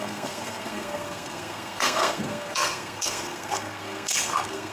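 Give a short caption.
Fish curry broth bubbling at a steady boil in a metal pan, with a metal spatula knocking and scraping against the pan several times, one knock ringing briefly, as the fish is put in and stirred.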